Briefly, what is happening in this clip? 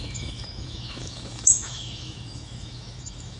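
Wild songbirds calling.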